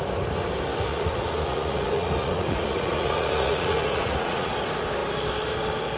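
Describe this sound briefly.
Diesel engine of heavy earthmoving equipment running hard as it digs in the mud.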